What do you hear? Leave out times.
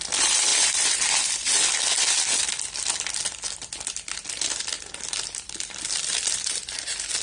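Thin clear plastic wrapper crinkling steadily as it is pulled open and peeled off a bead-filled squishy toy.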